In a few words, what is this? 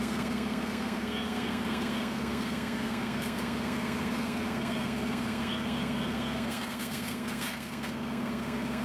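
fire engine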